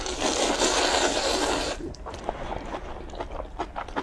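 A person slurping a big mouthful of Buldak spicy fire noodles in one long, loud slurp that stops about two seconds in, followed by quick wet chewing and smacking clicks.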